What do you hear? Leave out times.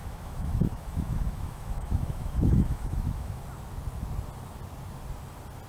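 Electric motor and propeller of an RC P-51 Mustang foam warbird droning in flight.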